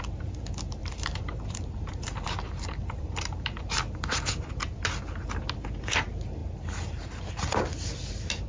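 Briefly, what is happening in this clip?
Close, quiet handling of small items (a paper planner, a pen, a canvas tote bag).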